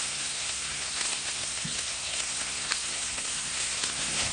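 Cabbage, carrots and sausage sizzling steadily as they stir-fry in an aluminium kawa (wok), with scattered light clicks of the metal spatula against the pan.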